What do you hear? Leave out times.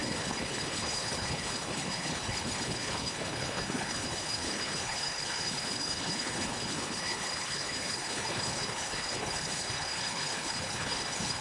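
F/A-18 Super Hornet jet engines running on a carrier flight deck.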